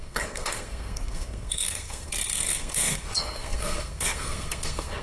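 Steel wrench clinking and scraping against a very tight AC compressor mounting bolt as it is worked loose: a run of sharp metal clicks with a few longer scraping bursts around the middle.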